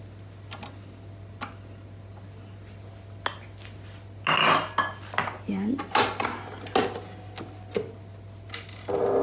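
Scattered clinks and knocks of a silicone spatula and wire whisk against a stainless-steel stand-mixer bowl as softened butter is scraped in, loudest in a cluster around the middle. Near the end a steadier sound starts as the stand mixer begins running.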